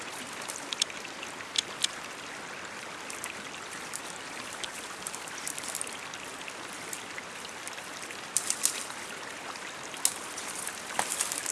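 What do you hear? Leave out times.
River water rushing steadily.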